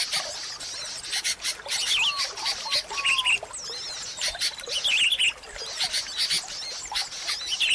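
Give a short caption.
Sooty-headed bulbuls (kutilang) calling.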